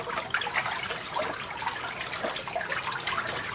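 Water sloshing and splashing as a hand stirs it vigorously in a large plastic tote of about 18 gallons, mixing in hydroponic nutrient, with continual small splashes.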